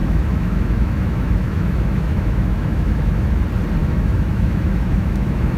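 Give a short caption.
Steady low road and engine rumble of a car driving at cruising speed, heard from inside the cabin.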